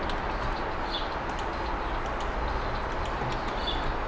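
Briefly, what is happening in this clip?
Steady low room hiss with scattered soft, short clicks from working at a computer.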